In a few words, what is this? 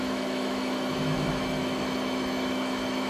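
meat grinder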